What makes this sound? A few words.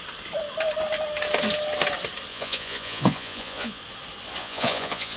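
bird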